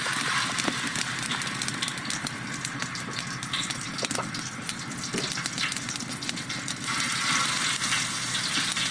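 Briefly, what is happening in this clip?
Burger patties sizzling as they fry in hot oil in a large shallow steel pan over a wood fire.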